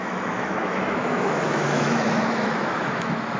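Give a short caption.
Formation of Canadair CT-114 Tutor jets, each with a single turbojet, flying past overhead.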